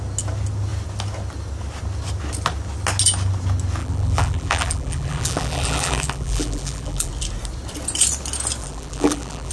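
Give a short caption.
Bangles clinking and jingling on the wrists of hands working a needle through fabric, with irregular small clicks and rustles of the cloth, over a steady low hum.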